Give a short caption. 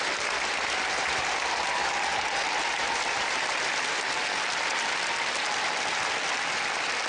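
A large crowd applauding steadily.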